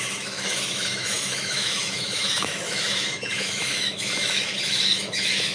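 A cage of budgerigars chattering and warbling continuously in high, busy chirps, with a single sharp click about two and a half seconds in.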